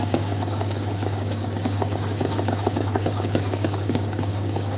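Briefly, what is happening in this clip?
Thick ground moong and urad dal batter being beaten by hand in a steel bowl: a continuous run of quick, irregular wet slaps and knocks as the hand churns the batter, with bangles on the wrist clinking. A steady low hum runs underneath.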